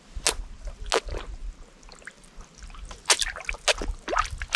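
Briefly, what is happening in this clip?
Carp slurping and splashing at the surface as they take floating bread: a scattered run of sharp sucking splashes.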